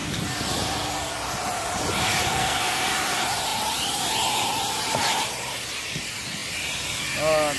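Shop vacuum running: a steady hiss of rushing air under a motor whine that rises a little and drops away after about five seconds.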